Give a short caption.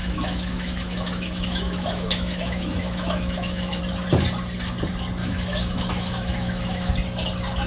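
Aquarium filter running: water trickling and splashing over a steady low motor hum.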